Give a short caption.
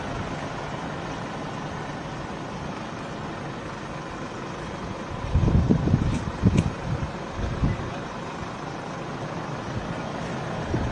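Vehicle engines idling in a stopped queue of traffic, a steady low hum.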